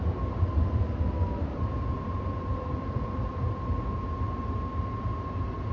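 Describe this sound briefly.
BART Fleet of the Future train at a station.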